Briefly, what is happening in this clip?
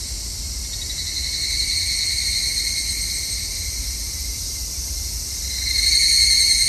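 Several higurashi (evening cicadas, Tanna japonensis) calling in chorus.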